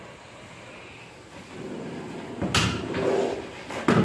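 A stick knocking and scraping against a wooden frame leaning on a wall: a sudden knock with a rough scrape after it about three seconds in, and another sharp knock near the end.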